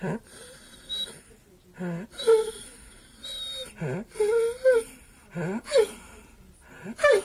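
A lurcher 'talking': a run of about ten short vocal calls, each gliding up or down in pitch, the loudest near the end. The dog is pestering to be taken out for a walk.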